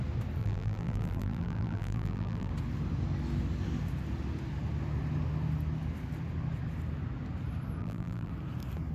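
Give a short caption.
Steady low rumble of road traffic.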